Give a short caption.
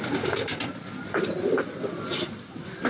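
Domestic high-flyer pigeons cooing over and over in a loft.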